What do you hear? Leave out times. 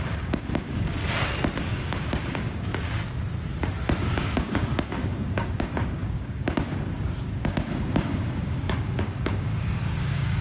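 Fireworks display.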